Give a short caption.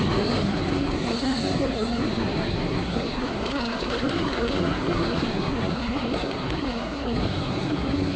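Freight cars of a passing CSX freight train (covered hoppers, a gondola and boxcars) rolling by: a steady rumble and rattle of steel wheels on the rails.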